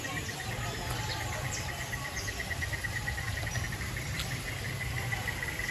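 An insect trilling at a single high pitch in a rapid, even pulse, over a low rumble.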